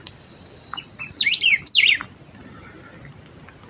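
A bird calling twice in quick succession about one and a half seconds in, each call a short, high, downward-sweeping note.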